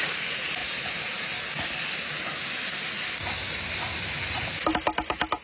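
A small waterfall rushing steadily. Near the end a cleaver starts chopping rapidly on a wooden block, mincing beef, about ten knocking strokes a second.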